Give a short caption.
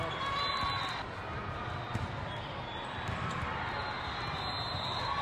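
Indoor volleyball rallies in a large, echoing hall: the ball being struck and bouncing on the court, players calling out, over a constant babble of crowd voices.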